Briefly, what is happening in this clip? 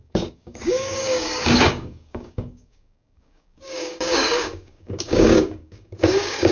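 Cordless drill driving screws through wooden strips into a plastic canister, in about six short runs with brief pauses between. Each run starts with a rising whine as the motor spins up, and the first two end in a heavier grinding as the screw seats.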